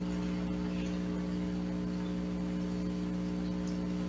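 Steady low electrical hum with several overtones over a faint hiss.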